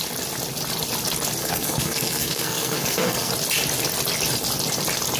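Thick chicken korma gravy bubbling at a simmer in a pot, with a few sharper pops as large bubbles burst.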